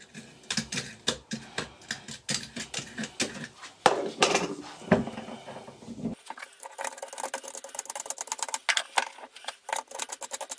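Metal hand tool scraping and picking at old rubber bush material inside the steel eye of a torque reaction arm held in a bench vise: irregular scrapes and clicks that turn into rapid scraping in the last few seconds.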